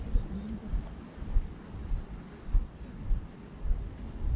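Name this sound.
insects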